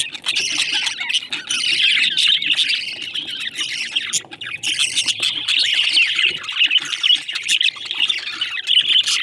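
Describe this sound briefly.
A flock of caged budgerigars chattering and warbling, many short overlapping chirps and squawks at once.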